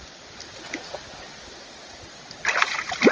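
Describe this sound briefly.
A few faint, short splashes and sloshes of water in a small creek.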